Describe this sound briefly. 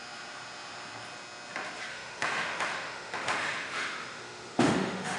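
A steady electrical hum runs under a few sharp knocks and thumps from a large wooden table being set down and handled.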